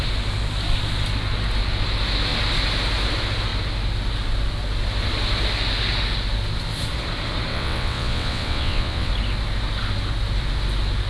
馬鼻灣海濱公園, Beigan Township - Waterfront Park
Waterfront Park, On the coast, Sound of the waves, Birds singing
福建省, Mainland - Taiwan Border, 15 October 2014, ~15:00